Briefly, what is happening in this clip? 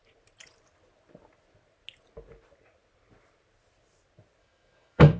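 A few faint clicks and small knocks.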